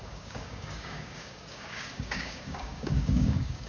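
Irregular dull thumps and knocks close to the microphone, the loudest cluster about three seconds in, with a few lighter clicks between them: a person moving or handling things near the recording microphone.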